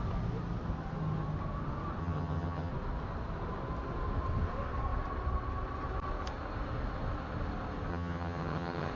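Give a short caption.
Riding noise from a Lectric XP electric bike on a city street.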